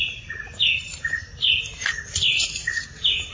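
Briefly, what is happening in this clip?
Macaque biting and chewing a large fruit.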